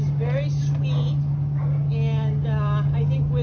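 A loud, steady low mechanical hum, with short rising-and-falling vocal sounds over it, strongest about one and a half to two and a half seconds in.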